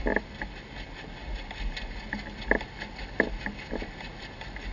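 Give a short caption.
Water lapping at a kayak's hull.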